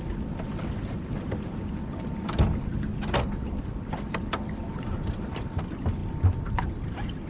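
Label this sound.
outboard motor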